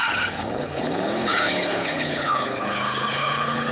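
Chevrolet Corvette C4's V8 revving up and down as the car spins donuts, with its rear tyres squealing in high, wavering tones.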